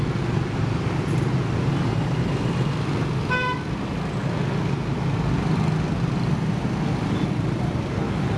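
Loud, steady low rumble of heavy vehicles, with a single short horn toot about three and a half seconds in.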